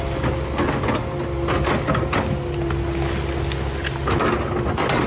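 Kubota 080 excavator's diesel engine running steadily under a constant hydraulic whine, with several sharp metallic knocks and clanks as it works, the loudest about one and a half seconds in and again near the end.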